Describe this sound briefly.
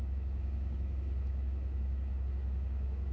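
Stinson light plane's piston engine idling as it taxis over a grass strip, heard from inside the cabin.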